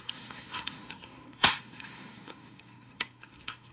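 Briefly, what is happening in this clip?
Hard 3D-printed PLA/PHA plastic gun parts clicking and knocking together as they are pressed into place by hand.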